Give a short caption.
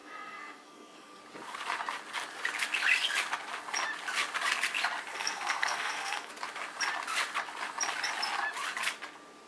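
Cat's Meow toy's motorized wand sweeping under its nylon cover, giving long stretches of rustling and scraping.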